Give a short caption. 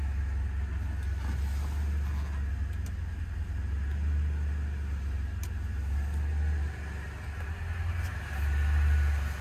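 Fiat Coupe 16V engine idling with a steady low hum. A few sharp knocks break through it.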